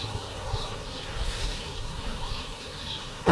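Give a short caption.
Small kittens' claws ticking and scratching on a laminate floor and a wicker basket as they creep about, many light quick ticks that come and go.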